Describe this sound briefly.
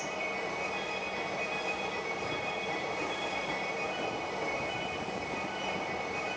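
JR East E233-series Keihin-Tōhoku Line electric train running past close alongside the platform. Steady rumble of wheels on rail, with several high steady tones held on top.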